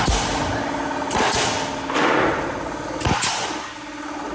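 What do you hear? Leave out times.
Pneumatic nail gun firing nails into a wooden beam: about five sharp shots, two of them in quick pairs, with bursts of air hiss between them and a steady low hum underneath.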